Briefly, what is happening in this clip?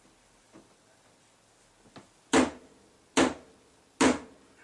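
A small hatchet striking a CRT television set.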